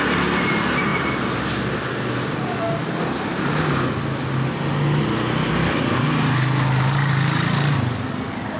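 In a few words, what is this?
traffic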